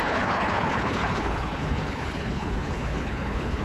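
Scania fire truck driving past without its siren. Its engine and road noise are loudest at the start and fade over the few seconds as it moves away.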